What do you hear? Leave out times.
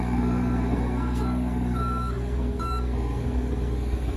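John Deere 35G compact excavator's diesel engine running steadily as the machine tracks about.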